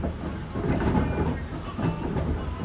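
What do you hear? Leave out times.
Z50000 Francilien electric multiple unit running, heard from inside the passenger car: a steady low rumble of the wheels on the rails with scattered clacks over the track.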